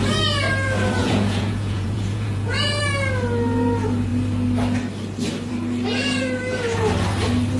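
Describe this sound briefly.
A domestic cat meowing over and over, about eight drawn-out meows that rise and fall in pitch, over a steady low hum.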